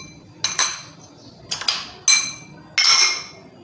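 A metal spoon clinking sharply against the steel cup of an electric spice grinder and a ceramic bowl while ground spice is scooped and tapped out, about seven irregular strikes with a brief ringing after each.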